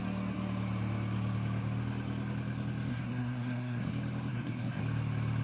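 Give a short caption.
Satoh S650G tractor's four-cylinder engine running steadily at low speed.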